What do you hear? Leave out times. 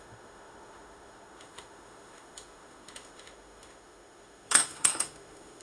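Small ticks and clicks of a precision screwdriver and tweezers working the tiny case screws of a Sony DSC-H10 compact camera.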